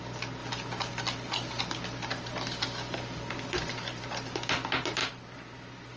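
Spoon clicking and scraping against a plastic tub while stirring slime, in irregular light ticks, with a quick run of louder clicks about four and a half seconds in.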